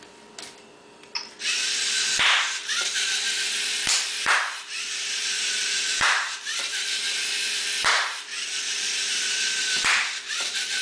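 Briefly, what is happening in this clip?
LEGO Mindstorms NXT servo motors whirring steadily as the small robot drives over the floor.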